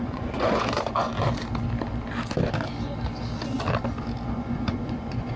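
Hands handling and opening a small cardboard charger box: rustling and scraping of the cardboard, with a sharp click or tap just as it starts and another about two seconds in.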